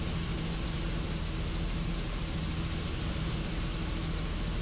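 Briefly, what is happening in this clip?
Helicopter in level flight: the engine and rotor give a steady, unchanging drone, a low hum under a broad rushing noise.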